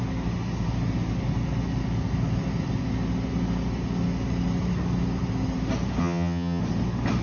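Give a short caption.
Diesel engines of a Cat backhoe loader and a dump truck running steadily.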